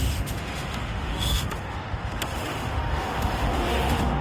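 Traxxas TRX-4 RC crawler's electric motor and drivetrain whirring in short bursts of throttle as it crawls over dirt and rock, with brief whines and a few sharp clicks of the tires and chassis against the ground.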